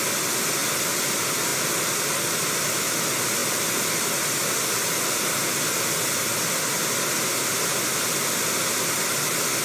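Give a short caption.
Fast river water rushing over rapids: a steady, unbroken roar of white water.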